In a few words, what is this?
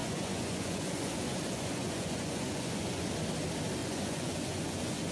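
noise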